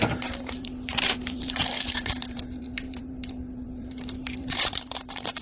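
Foil wrapper of a Pokémon Shining Fates booster pack crinkling in the hands and being torn open along its top edge, in irregular crackling bursts, with a louder tear near the end. A faint steady hum runs underneath.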